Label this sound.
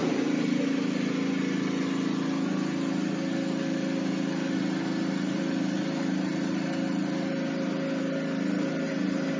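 electric motor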